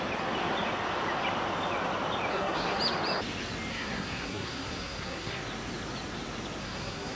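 Outdoor ambience of small birds chirping repeatedly over a steady background hiss; about three seconds in, the background noise drops abruptly and the chirps carry on more sparsely.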